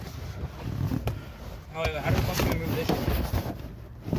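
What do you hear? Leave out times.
Integra's floor carpet being pulled up and dragged out of the car.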